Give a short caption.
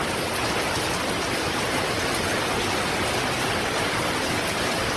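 Heavy monsoon rain pouring down, a steady loud hiss of rain on corrugated tin roofs and wet ground, with water running off the roof edges.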